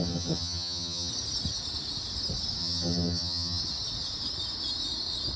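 LNER Azuma train braking: a steady high squeal as it slows to a stop, with a few low thumps from underneath.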